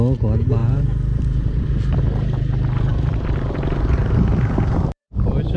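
Motorbike engine running steadily at low revs. It cuts off suddenly for a moment near the end.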